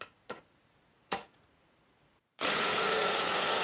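DeWalt DCF845 cordless impact driver running steadily in reverse, backing a long timber screw out of a wooden post; it starts about two and a half seconds in, after a few light clicks.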